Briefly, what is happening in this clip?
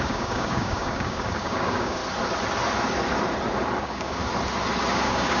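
1970 Ford 352 V8 engine running on hydrogen gas alone, with no gasoline in the system.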